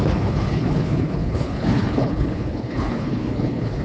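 Steady low background rumble with a brief clatter just after the start.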